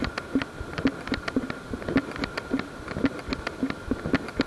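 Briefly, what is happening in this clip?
Footsteps walking at a steady pace on a paved path, heard through a body-worn camera as an even rhythm of soft thuds and scuffs.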